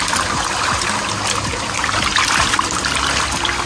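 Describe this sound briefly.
Water splashing and trickling, with a close, irregular crackle of small splashes.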